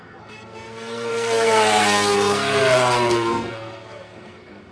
Unnamed Road, Derby, UK - british motorcycle grand prix 2005 ... moto grand prix ... ...
british motorcycle grand prix 2005 ... moto grand prix qualifying ... one point sony stereo mic to minidisk ...
England, United Kingdom, 23 August 2005, 14:00